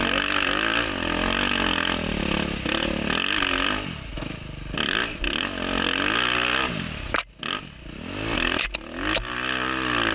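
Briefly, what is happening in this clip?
Dirt bike engine revving up and falling back over and over as the rider works the throttle and gears through soft sand.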